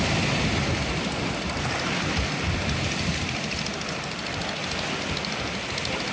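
Steady rushing of choppy sea waves washing against the shore, with wind.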